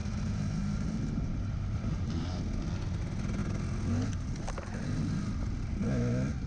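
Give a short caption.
Dirt bike engine running while riding a bush trail, its pitch rising and falling with the throttle.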